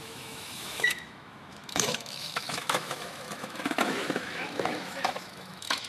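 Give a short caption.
BMX bike rolling over concrete.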